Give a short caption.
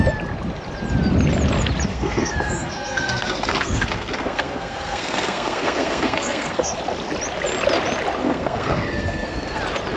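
Wind and sea water lapping, with birds calling over it: several short whistles that fall in pitch, and quick trills.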